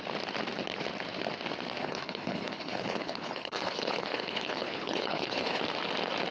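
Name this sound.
rain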